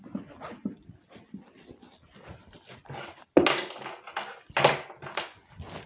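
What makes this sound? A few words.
thumps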